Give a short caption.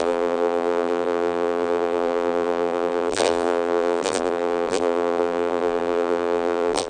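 Old-film noise effect: a steady low hum and hiss, with about eleven sharp pops scattered at random like dust and scratches on a worn film soundtrack.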